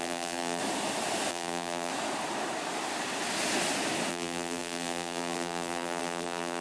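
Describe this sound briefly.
Atlantic Ocean surf breaking on a sand beach: a continuous wash of water that swells each time a wave breaks and runs up the sand.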